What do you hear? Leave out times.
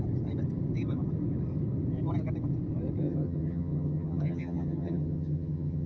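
Steady low roar inside a jet airliner's cabin in flight: engine and airflow noise, unchanging throughout.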